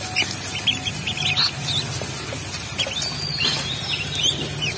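A group of ducklings peeping: many short, high chirps in quick clusters, several birds at once.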